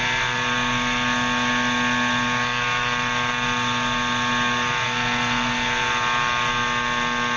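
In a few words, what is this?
model airplane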